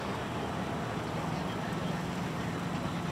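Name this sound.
truck engine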